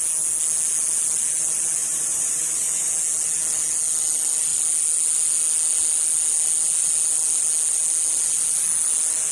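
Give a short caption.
Male citrus cicada (Diceroprocta apache) singing with its tymbals.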